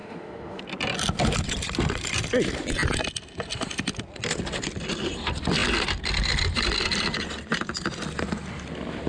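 Spinning reel's drag clicking as a fish strikes the trolled lure and takes line. Mixed in are sharp knocks and rattles from the rod and reel being grabbed and handled, starting about half a second in.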